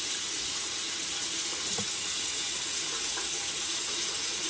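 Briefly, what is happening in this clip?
Bathroom sink tap running steadily as a face mask is rinsed off with water.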